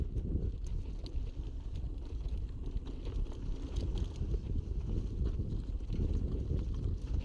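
Mountain bike rolling along a dirt forest singletrack: a steady rumble of wind on the microphone and knobby tyres on the ground, with scattered clicks and rattles from the bike over the bumps.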